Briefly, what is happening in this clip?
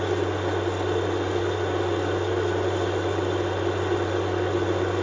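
Borewell drilling rig machinery running steadily, with rattling and scraping and a few sharp clicks.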